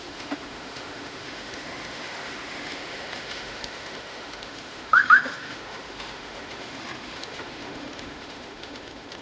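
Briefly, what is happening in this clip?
Bicycle tyres rolling on wet asphalt, a steady hiss with scattered small clicks and rattles.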